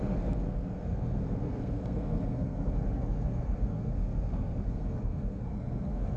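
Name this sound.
wind noise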